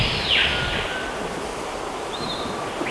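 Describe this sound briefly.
Outdoor ambience: a bird calling several times, each call sweeping up and back down, some in quick pairs, over a steady background hiss.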